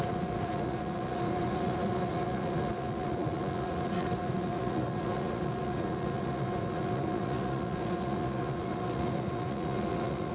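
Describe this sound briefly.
Cabin noise of a Boeing 717-200 taxiing, its tail-mounted Rolls-Royce BR715 turbofans running at idle: a steady whine of several tones over a low rumble.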